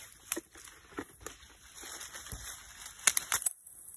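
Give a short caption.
Dry twigs and stalks rustling, crackling and snapping as they are gathered and bundled by hand.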